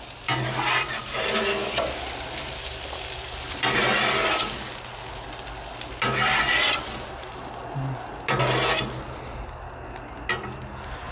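Metal spatula scraping across the steel top of a hot Blackstone flat-top griddle, pushing potato salad into a bowl in several separate strokes, with the food sizzling on the hot surface.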